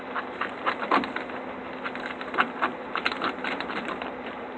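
Glue and shaving cream being stirred together into a thick, marshmallowy slime paste: irregular soft clicks and squishes of the mixing.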